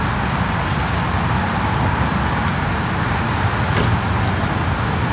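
Steady road traffic noise from a busy intersection: an even, continuous wash of sound, strongest low down, with no distinct passes or other events.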